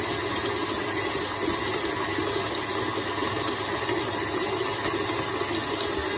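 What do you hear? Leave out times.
Electric stand mixer running steadily at a raised speed, its flat beater turning through stiff cookie dough in a stainless steel bowl to bind the ingredients.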